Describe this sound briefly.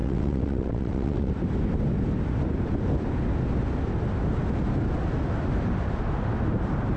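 Steady low rumble of a moving vehicle with wind noise, even and unbroken throughout.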